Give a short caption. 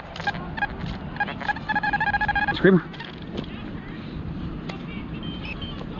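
XP Deus metal detector sounding a target signal.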